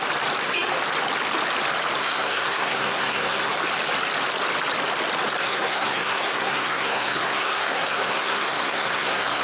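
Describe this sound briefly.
Shallow stream running over rocks and ice: a steady rush of water.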